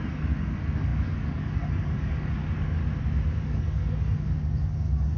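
Steady low drone of a running engine, with a constant low hum and an even hiss over it.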